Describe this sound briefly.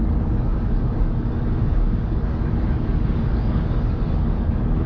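Car driving at motorway speed: a steady rumble of tyres on the road and engine noise, with a low even hum.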